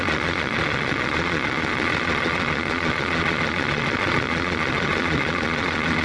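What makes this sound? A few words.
excavator engine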